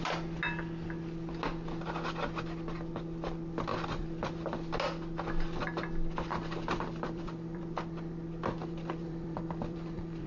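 Plastic measuring cup scooping flour and tipping it into a glass mixing bowl: scattered light taps and scrapes, a sharper knock about four and a half seconds in, over a steady low hum.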